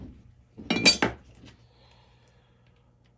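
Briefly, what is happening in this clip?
A power drill boring pilot holes into a wooden strip.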